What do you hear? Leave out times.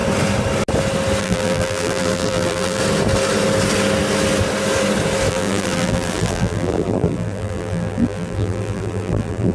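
Refrigeration condensing unit running: the Copeland semi-hermetic compressor humming steadily with its condenser fans.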